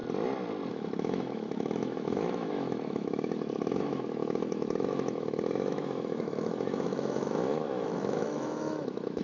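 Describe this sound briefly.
RCGF 26cc single-cylinder two-stroke petrol engine of a large model airplane, running on the ground with its propeller spinning. Its pitch rises and falls several times as the throttle is worked.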